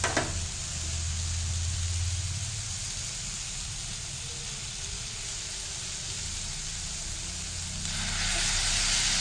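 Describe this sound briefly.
Paneer, mushrooms and onions sizzling in a nonstick frying pan while being stirred with a metal slotted spatula, which gives a few sharp clicks against the pan.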